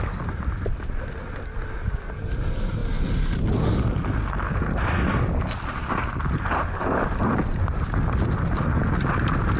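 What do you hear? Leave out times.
An e-mountain bike riding a dry, leaf-covered dirt singletrack, with wind buffeting the camera microphone as a steady low rumble.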